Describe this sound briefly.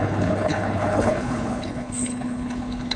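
Hafco TM-26120G centre lathe turning a metal tube with a carbide insert: the steady hum of the lathe under the scraping hiss of the cut as chips curl off, the cutting noise coming and going in passes.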